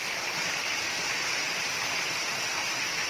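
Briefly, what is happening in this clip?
Heavy downpour.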